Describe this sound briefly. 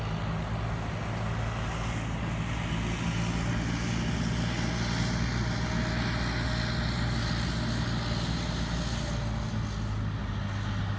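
Case backhoe's diesel engine running while it plows snow.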